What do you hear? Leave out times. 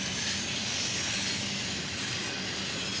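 Double-stack intermodal container train rolling past at close range, a steady rumble of steel wheels on rail with high-pitched wheel squeal that comes and goes.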